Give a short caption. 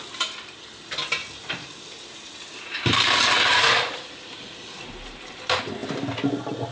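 Clams being washed at a kitchen sink: shells clinking and rattling against each other and against a plate and pot, in irregular bursts of clatter.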